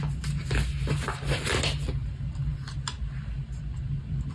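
Paper planner stickers being handled and placed on a page: a few short paper rustles and taps, the loudest a little under two seconds in, then lighter ticks, over a low steady hum.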